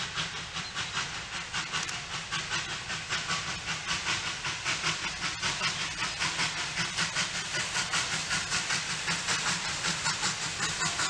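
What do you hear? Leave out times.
Victorian Railways J class 2-8-0 steam locomotive J549 approaching.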